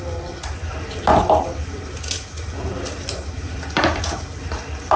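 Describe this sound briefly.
A knife trimming Brussels sprouts, with the sprouts dropping into a plastic bowl.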